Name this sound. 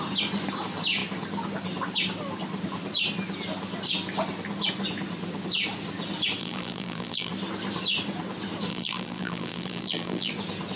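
animal chirps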